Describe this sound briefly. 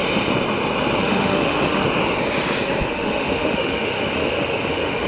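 Jetboil Zip gas canister stove burning at full flame under a full pot of water, a steady hiss with faint steady tones.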